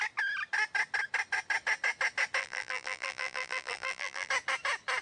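Female red junglefowl calling: a longer opening note, then a fast, even run of short clucks, about six a second, ending on a longer note. It is a hen's call to a male.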